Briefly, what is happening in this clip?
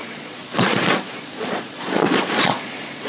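A pug playing excitedly, making quick irregular bursts of noisy breathing and play sounds.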